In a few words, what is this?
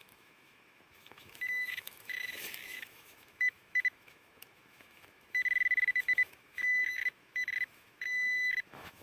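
pinpointer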